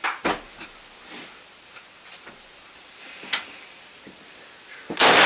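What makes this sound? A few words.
rifle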